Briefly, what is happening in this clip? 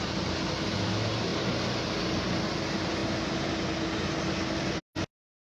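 Fire engines running their pumps: a steady loud mechanical noise, a constant hum under a broad hiss.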